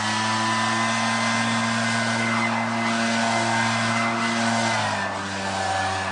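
Backpack leaf blower running at steady speed, a continuous whirring blast, dropping slightly in pitch about five seconds in.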